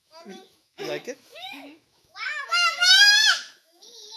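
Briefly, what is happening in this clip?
Young children's voices: short bits of chatter.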